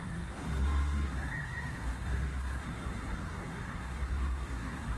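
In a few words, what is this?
bus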